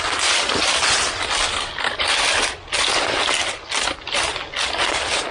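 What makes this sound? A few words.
footsteps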